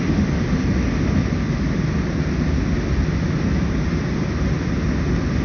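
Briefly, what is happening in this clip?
Electric train running at speed, heard from inside the car.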